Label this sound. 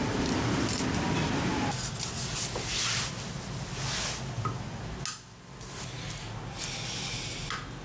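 spray can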